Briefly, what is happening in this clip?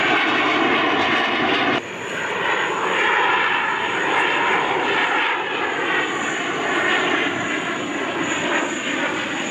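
A Mirage 2000-9 fighter's single M53-P2 jet engine, loud and steady as the jet flies past, its tone sweeping and falling.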